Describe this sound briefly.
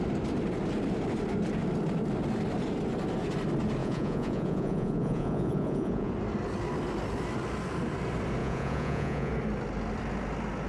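A Gothenburg M29 tram passing on street rails: steel wheels rumbling.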